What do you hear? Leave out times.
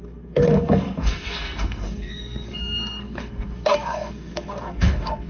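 Cookware clattering.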